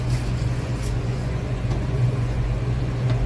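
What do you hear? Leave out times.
Steady low hum of running machinery with a faint background hiss, broken by a few faint taps or clicks.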